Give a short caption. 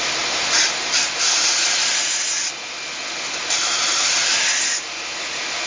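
Belt grinder running a 120-grit belt while a knife's edge is ground against it to sharpen it and blend in a reshaped tip.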